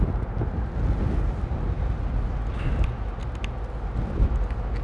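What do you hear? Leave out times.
Steady low rumble of workshop background noise.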